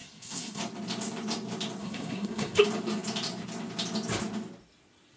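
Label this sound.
water tap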